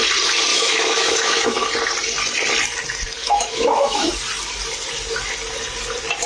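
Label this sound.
frying food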